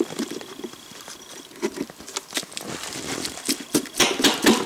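Hammer knocking and prying at a wooden marten box nailed to a tree trunk, working its nails loose: a string of irregular knocks, coming quicker and loudest near the end.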